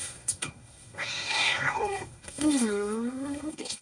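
A pet's two long, wavering calls about a second each, the second one lower in pitch.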